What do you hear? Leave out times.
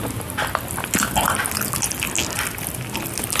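A man biting and chewing grilled chicken by hand: an irregular run of quiet crunches and wet mouth clicks.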